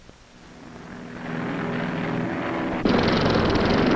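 Propeller aircraft engines droning steadily, fading in and then jumping abruptly louder about three seconds in.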